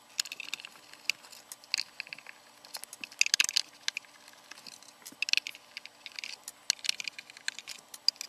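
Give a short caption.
Manual screwdriver backing screws out of the inside of a speaker cabinet.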